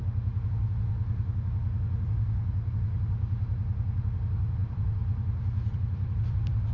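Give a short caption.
An engine idling steadily, a loud low hum with an even pulse.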